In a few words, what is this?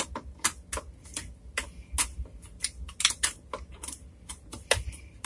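plastic parts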